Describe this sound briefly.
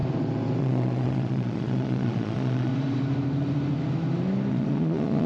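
Classic cars' engines running in cruise traffic, the engine note rising and falling several times as the cars accelerate and ease off.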